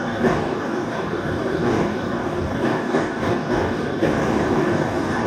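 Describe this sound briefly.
Homemade jet engine built from a butane canister and an old tailpipe running: a steady, loud rush of burning fuel and blown air.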